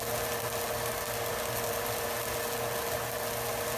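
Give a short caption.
Dosa sizzling on a hot griddle, a steady even hiss with a constant hum underneath.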